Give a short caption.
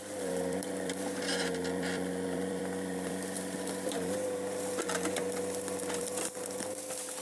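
JCB 3DX backhoe loader's diesel engine running steadily under working load, its note dipping briefly a few times, with repeated sharp cracks and snaps as the backhoe bucket tears at saplings and roots.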